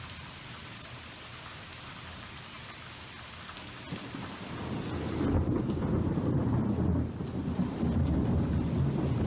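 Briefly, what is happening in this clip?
Heavy rain falling steadily on pavement.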